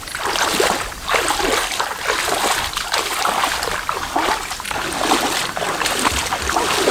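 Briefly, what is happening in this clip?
Legs wading through shallow floodwater.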